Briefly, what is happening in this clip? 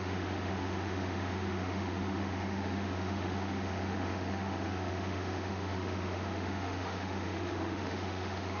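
Matisa R 21 ballast regulator's diesel engine running with a steady low hum as the machine creeps along the track working the ballast.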